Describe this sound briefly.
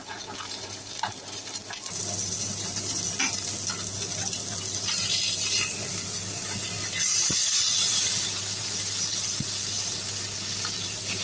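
Mackerel fillets and milkfish sizzling in oil in a hot nonstick pan.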